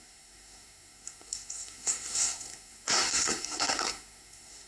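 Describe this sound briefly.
Slime mixed with small beads being squeezed and pulled apart by hand, giving soft crinkling crackles.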